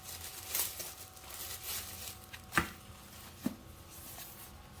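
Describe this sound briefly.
Plastic packaging and bubble wrap crinkling as they are handled, with scattered sharp crackles over a steady low hum.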